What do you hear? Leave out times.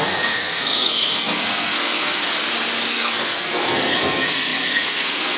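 Workshop machinery running: a steady, loud rushing noise, with short humming tones coming and going over it.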